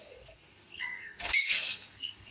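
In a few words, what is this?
lovebird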